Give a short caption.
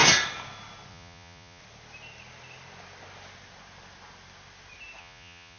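Opel Mokka 4x4 engine running as the car crests a dirt ramp.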